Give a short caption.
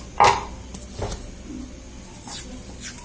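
Hands handling a roll of electrical tape and a small wired circuit board.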